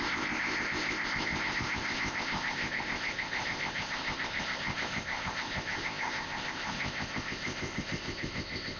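6.5-litre V8 diesel engine with a centre-mount turbo running steadily on an engine stand, with a rapid, even pulse. It stops suddenly just before the end.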